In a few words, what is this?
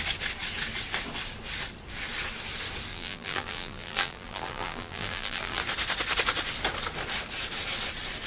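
bristle brush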